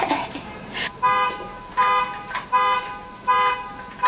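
A car alarm blaring its horn in short, evenly spaced blasts, about one every three-quarters of a second, starting about a second in.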